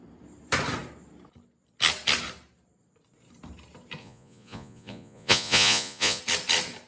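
Rough scraping strokes on metal, hand work on the rusty pump's parts: a single stroke, a double stroke, a few lighter ones, then a quick run of about five loud strokes near the end.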